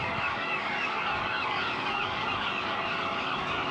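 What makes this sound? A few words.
gull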